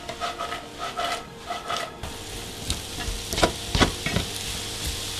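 Finely chopped celery, onion and chili sweating in olive oil and butter in a nonstick pan on low heat, with a gentle sizzle, while a spatula stirs and scrapes through them. The sizzle comes in about halfway through, with a few sharp knocks of the spatula against the pan.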